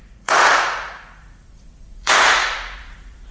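Two sharp hand claps, a little under half a second in and about two seconds in, each followed by a long echo tail dying away over about a second: the reverberation of a large, high-ceilinged room full of reflective surfaces, heard from claps made away from the microphone. The fading tail of an earlier clap trails off at the start.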